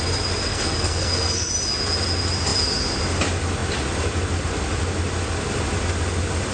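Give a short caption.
A diesel-hauled passenger train passing close by: the locomotive's diesel engine rumbles steadily under the run of the carriage wheels on the rails.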